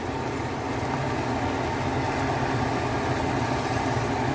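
A steady machine hum with a hiss, running evenly without a break.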